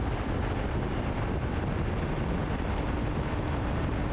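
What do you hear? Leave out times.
Heavy, steady wind rush buffeting the camera microphone on a motorcycle at freeway speed. Underneath it is the drone of the 2017 Triumph Tiger 800 XCA's inline-three engine and tyre noise.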